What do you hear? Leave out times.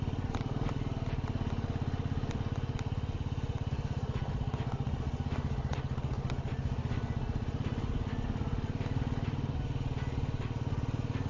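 Royal Enfield Classic's single-cylinder engine running steadily as the motorcycle rides over a rocky dirt track. Loose stones crunch and click under the tyres throughout.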